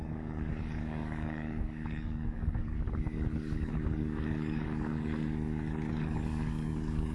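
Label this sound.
helicopter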